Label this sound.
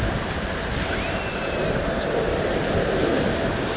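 wind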